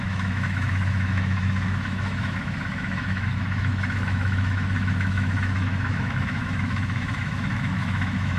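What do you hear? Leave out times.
Diesel engines of a farm tractor and a rice combine harvester running steadily.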